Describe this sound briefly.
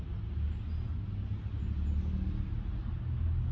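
Aerosol spray-string can spraying.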